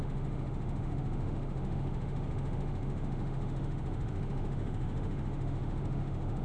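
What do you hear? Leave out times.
Inside the cabin of a Robinson R44 helicopter in flight: its piston engine and rotors make a steady, loud drone with a strong low hum.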